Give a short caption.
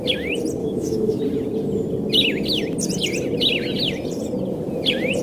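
Small birds chirping and twittering in short quick bursts with pauses between, over a steady low background rush.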